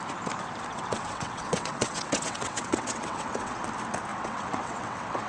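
Hoofbeats of a ridden Peruvian Paso horse on sand footing: quick, sharp footfalls, loudest and most frequent in the middle, then fewer and fainter as the horse moves away.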